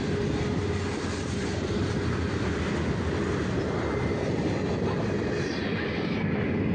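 Freight train cars rolling steadily past close by: a continuous rumble and clatter of steel wheels on rail. A faint steady tone runs through the first few seconds.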